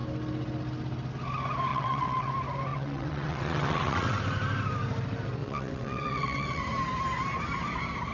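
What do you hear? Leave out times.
Car engines running hard.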